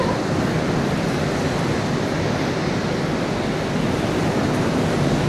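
Steady rushing of wind and sea water heard from an open boat at sea.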